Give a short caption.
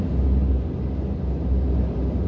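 Cabin noise of a Bombardier Dash 8 Q400 taxiing: a steady, deep drone from its Pratt & Whitney Canada PW150A turboprop engines and propellers.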